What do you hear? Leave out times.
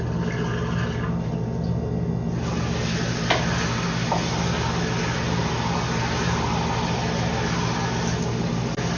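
Kitchen faucet running cold water into a container of rice in the sink as the rice is rinsed clear of starch.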